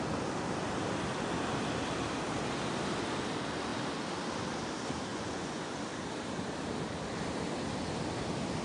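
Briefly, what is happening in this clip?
Small sea waves breaking and washing up a sandy beach.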